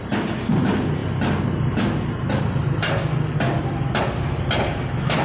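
Steady rhythmic ticking, about two sharp ticks a second, over a low hum.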